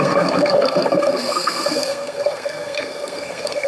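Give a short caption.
Scuba diver breathing through a regulator, heard underwater: a short hiss on each inhale.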